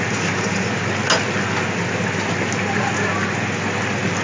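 Hot oil in a commercial deep fryer sizzling, with scattered faint crackles over a steady low hum, and one sharp click a little over a second in.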